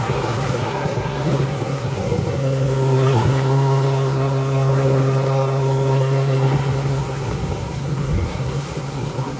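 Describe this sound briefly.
A boat's outboard motor running steadily under way, over the hiss of wind and water.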